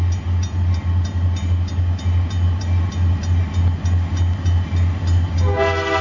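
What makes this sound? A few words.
train horn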